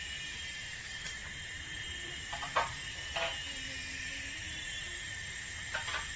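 Steady high-pitched insect chorus of the forest, with a few short knocks and clicks from bamboo being handled on the platform: the loudest a little under three seconds in, one just after, and a quick cluster of three about six seconds in.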